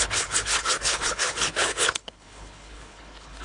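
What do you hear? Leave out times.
Rico RC2250 pruning saw cutting through a green (not dry) walnut branch in quick back-and-forth strokes.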